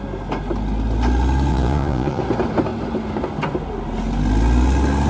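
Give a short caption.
Caterpillar D6R XL bulldozer's diesel engine running under load, its revs rising and falling several times as it works through brush.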